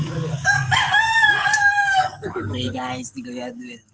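A rooster crowing once: a single long call of about a second and a half, starting about a second in.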